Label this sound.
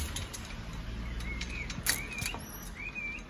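car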